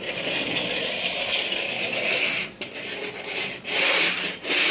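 Small plastic Kinder Joy toy skateboard pushed back and forth across a tabletop, its plastic wheels rolling with a continuous rasping rumble for nearly three seconds, then two louder short rolls near the end.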